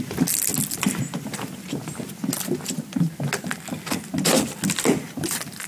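Footsteps on a wooden boardwalk: an uneven run of knocks on the boards, with one sharp, loud knock about four and a half seconds in.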